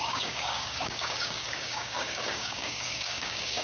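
Light drizzle on banana leaves: a faint, steady hiss with scattered small drips, and one soft tap about a second in.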